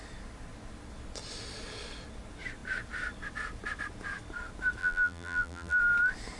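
A person whistling a short run of quick notes, ending on a longer held note, over the light clicks and slides of trading cards being sorted by hand.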